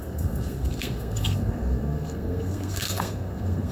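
A person chewing a forkful of turkey burger close to the microphone, with a few sharp clicks about a second in and again near three seconds.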